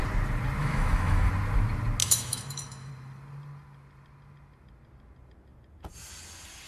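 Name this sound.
bus engine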